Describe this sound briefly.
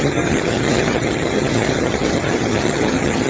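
Helicopter hovering low overhead: a loud, steady rotor and engine noise that holds unchanged throughout.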